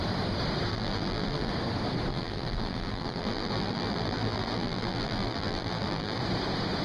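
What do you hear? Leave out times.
Whitewater river rapids rushing steadily, an even wash of water noise.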